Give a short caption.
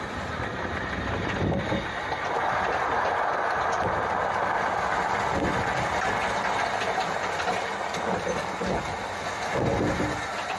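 Train wheel rolling on the rail while the sander blows sand onto the rail ahead of it, heard from close beside the wheel.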